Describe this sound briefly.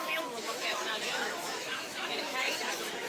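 Indistinct chatter of several people talking at once in a busy restaurant dining room.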